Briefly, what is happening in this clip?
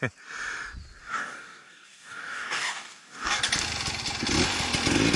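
Dirt bike engine revving up and down over and over as it climbs a loose dirt trail.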